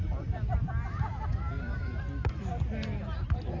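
A volleyball struck by a player's arms or hand, one sharp slap about two and a half seconds in, with a few fainter hits, over distant voices and chatter.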